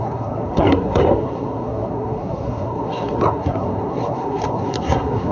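Knife cutting the head off a striped bass on a cutting board: two sharp knocks about half a second in and another about two seconds later, over a steady low background hiss.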